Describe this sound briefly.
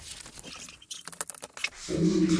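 Vinyl wrap film being lifted and smoothed over a bumper with a plastic squeegee: a run of light scrapes, crackles and clicks.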